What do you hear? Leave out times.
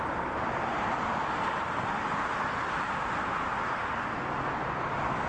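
Twin-engine jet airliner taking off, its engines at take-off thrust making a loud, steady rushing noise that holds unchanged throughout.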